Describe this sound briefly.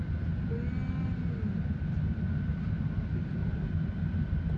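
Steady cabin noise inside an Airbus A380 descending on approach: a low rumble of engines and airflow with one constant high whine over it.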